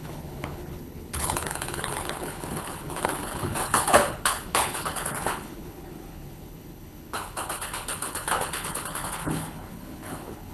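A light plastic ping pong ball bouncing and clattering across a ceramic tile floor as kittens bat it about. It comes in two bursts of rapid ticking: one from about a second in, the other near the end, a quick run of small bounces.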